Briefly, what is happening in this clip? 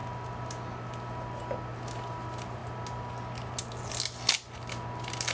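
Clear plastic wrap being picked at and peeled off a potted plant by hand, crinkling and crackling.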